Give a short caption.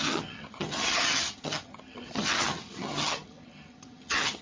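Steel drywall taping knife scraping and spreading joint compound over fiberglass-taped drywall patches, in a series of short, irregular strokes against the wall.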